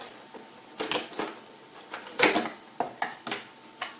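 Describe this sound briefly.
Cardboard box and clear plastic packaging tray handled by hands: scattered clicks, taps and knocks.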